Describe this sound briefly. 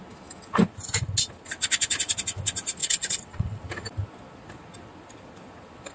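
Hands and a small screwdriver taking apart a CCTV bullet camera's housing: scattered clicks, knocks and scrapes of metal and plastic parts.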